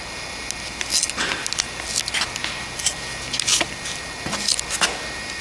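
Scattered light clicks and taps of handling noise, in a few short clusters, over a faint steady low hum.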